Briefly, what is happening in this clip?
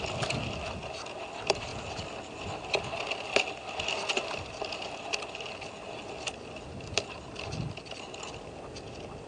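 Caged red-legged partridge decoy calling: rapid runs of sharp, clicking and chattering notes.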